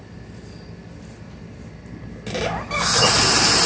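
Near quiet for the first two and a half seconds, then a sink tap is turned on and water runs steadily from it with a loud hiss.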